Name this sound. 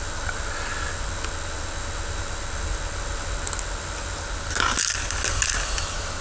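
tweezers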